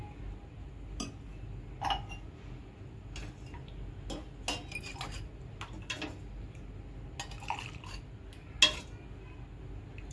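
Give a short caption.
A steel ladle scooping milk from a metal pan and pouring it into a steel tumbler: repeated light clinks of metal on metal, with the trickle and drip of the pouring milk.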